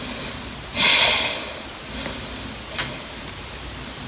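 A person taking one audible breath about a second in, catching their breath; otherwise near silence, with a faint click about three seconds in.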